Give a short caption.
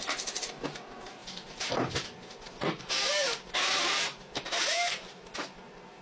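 Teardown of a rusty, mud-caked mini dirt bike: scattered knocks, scrapes and rattles of parts being pried loose and pulled off by hand, with a few louder bursts of a power tool.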